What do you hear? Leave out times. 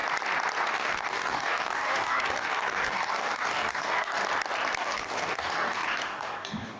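Audience applauding.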